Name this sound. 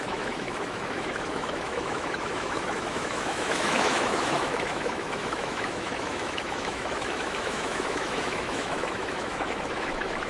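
rushing noise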